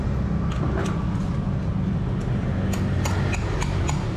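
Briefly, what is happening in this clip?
Hammer striking a steel drift set in a spoked motorcycle wheel's hub.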